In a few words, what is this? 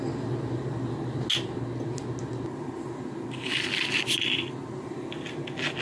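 bottle cap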